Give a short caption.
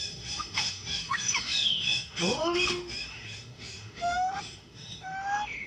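Birds calling.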